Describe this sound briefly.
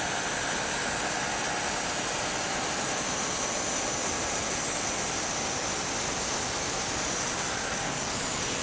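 Homemade band sawmill running, its blade sawing steadily through a spruce log as the saw head moves along it.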